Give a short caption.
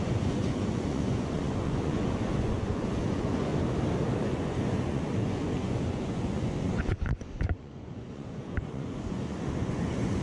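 Ocean surf breaking and washing over shoreline rocks, a steady loud rush with wind buffeting the microphone.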